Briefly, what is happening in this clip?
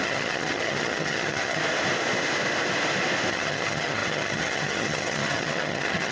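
Steam train passing close by: a loud, steady hiss.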